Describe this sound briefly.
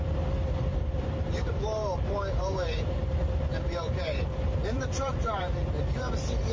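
Steady low drone of a truck's diesel engine and tyre noise heard inside the cab at highway speed.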